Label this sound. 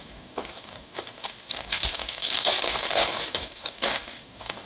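card pack wrapper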